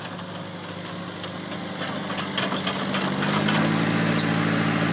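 1948 Massey-Harris Pony tractor's small four-cylinder engine running at low speed, growing louder as the tractor comes up close, with scattered light clicks over the engine.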